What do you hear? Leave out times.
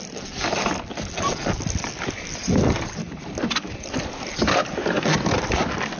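A bass being reeled in on a spinning rod and netted beside a fishing kayak: irregular splashing, knocks and scrapes against the hull and gear.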